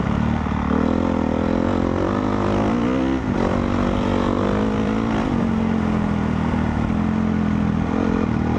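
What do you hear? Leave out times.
Honda CRF450R's single-cylinder four-stroke engine being ridden hard, its note rising and falling again and again as the throttle is opened and closed.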